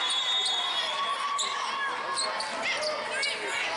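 Indoor volleyball play in a large, echoing hall: sneakers squeaking on the court and the ball being struck, over a steady babble of players' and spectators' voices from many courts.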